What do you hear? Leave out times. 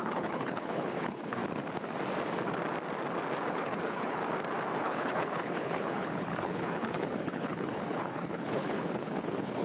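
Steady wind noise buffeting the microphone aboard a fishing boat underway, with the rush of water past the hull and the boat's motor mixed in.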